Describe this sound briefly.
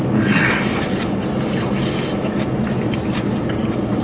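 Close chewing of a crunchy breaded fried chicken sandwich, with irregular soft crackles and mouth clicks. Under it runs a steady low hum from the parked car.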